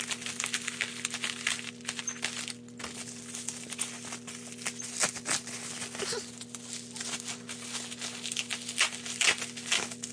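Packaging of a mailed parcel being crinkled and torn open by hand: irregular crackling, with a few sharper snaps in the second half.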